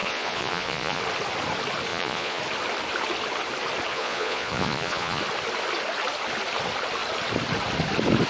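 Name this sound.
fountain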